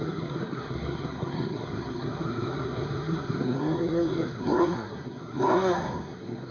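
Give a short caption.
Honda VFR1200's V4 engine idling steadily through a custom exhaust.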